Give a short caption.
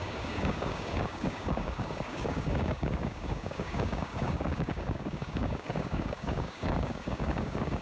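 Wind buffeting a microphone held out of the open window of a moving passenger train, over the steady rumble and clatter of the carriage's wheels on the rails.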